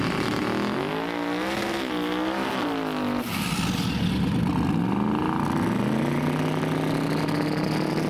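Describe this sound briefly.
Drag race car engines at full throttle.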